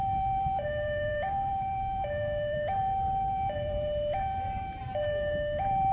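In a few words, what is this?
crossing alarm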